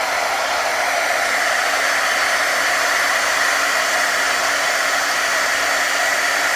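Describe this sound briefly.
Handheld electric heat gun running steadily, its fan blowing hot air with a faint motor hum, drying a wet coat of milk paint.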